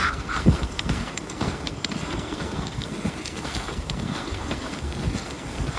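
Footsteps on snow at a walking pace, a run of soft low thumps.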